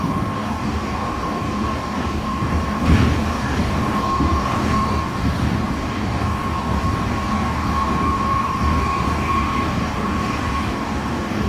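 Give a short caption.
Interior running noise of a Meitetsu 3100 series electric train at steady speed, with a steady high tone over the rumble.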